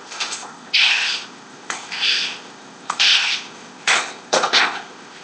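Metal pots, pans and lids knocking and scraping on an electric stovetop in about five short bursts, roughly a second apart.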